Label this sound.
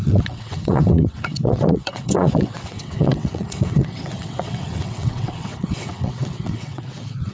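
footsteps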